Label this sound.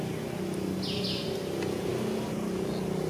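ambience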